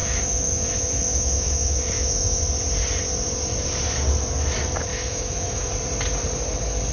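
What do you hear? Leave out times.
Steady high-pitched chorus of insects such as crickets, with a low wind rumble on the microphone.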